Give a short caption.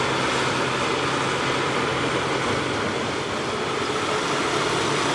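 Caterpillar 6015B hydraulic mining excavator working at a haul truck, its diesel engine running steadily under load with rock and machinery noise.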